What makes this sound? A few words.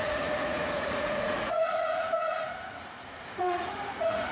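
freight train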